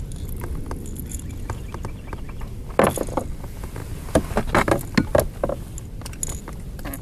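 Irregular knocks, clicks and light rattles as a small blue catfish is brought aboard a kayak and handled. The loudest knock comes a little under three seconds in, with several more a second or two later.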